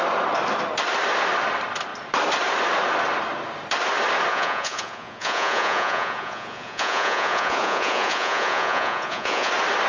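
Sig Sauer P220 .45 ACP pistol firing single shots, the loudest about one every second and a half, each followed by a reverberant tail in the enclosed indoor range.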